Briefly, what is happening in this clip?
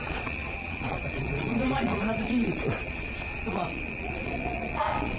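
Boxing gloves landing during sparring: a few sharp smacks.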